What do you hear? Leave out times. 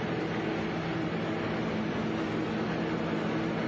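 Soap-making machinery running (roll mill and screw plodder): a steady mechanical drone with a constant low hum.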